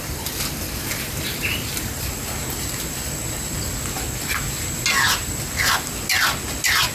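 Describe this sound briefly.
Cooking utensils knocking and clinking against a pot.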